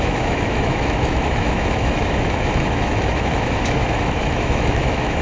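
Steady background hiss and hum of room noise picked up by the microphone, with no distinct events.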